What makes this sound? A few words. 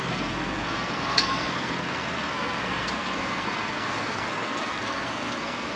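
vehicle engine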